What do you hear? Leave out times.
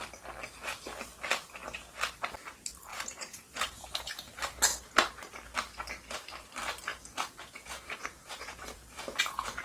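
Close-up crunchy chewing of spicy kimchi, a dense run of crisp crunches one after another.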